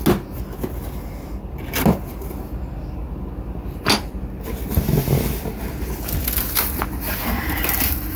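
Cardboard shipping box being handled and opened: three sharp knocks about two seconds apart as the box is moved and set against the desk, then cardboard flaps scraping and rustling as they are pulled open.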